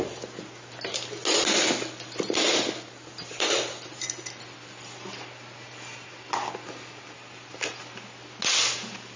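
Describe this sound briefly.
Plastic lunch-box containers being closed and stacked: lids pressed on and clipped shut, and boxes knocking on the counter.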